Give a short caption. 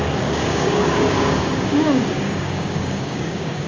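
A person eating instant noodles, slurping and chewing them off a plastic fork, over a steady low rumble of background noise.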